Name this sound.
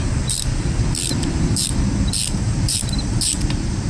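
insect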